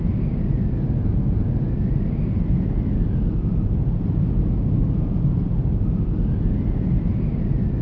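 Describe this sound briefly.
A steady low rumbling drone.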